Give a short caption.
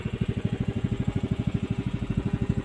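Small motor boat's engine running steadily with a fast, even beat.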